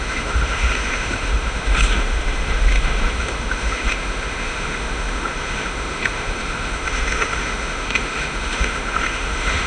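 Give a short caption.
Swift, muddy floodwater rushing past a kayak being paddled downstream, a steady hiss of moving water.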